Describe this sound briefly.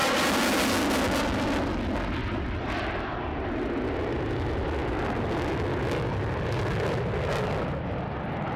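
F-16 fighter jet engine running throughout the demonstration flying.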